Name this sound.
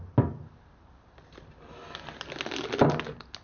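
piping bag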